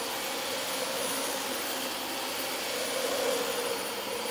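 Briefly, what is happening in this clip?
Dyson DC25 ball upright vacuum cleaner running steadily while pushed over carpet: a loud rushing hiss with a high steady whine. It has freshly replaced filters and a new hose, and runs without a hum.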